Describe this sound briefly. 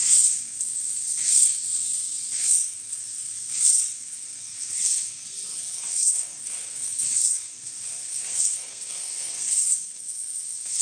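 CNC laser cutter cutting sheet metal: the cutting head gives a loud, steady hiss over a machine hum.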